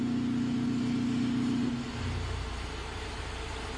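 Ceramic fibre support-mat forming machine running: a loud, steady machine hum that shifts down to a lower drone about two seconds in.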